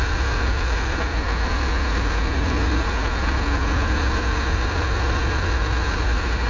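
Harley-Davidson Low Rider's V-twin engine running steadily at cruising speed, a deep low rumble under a steady rush of wind and road noise.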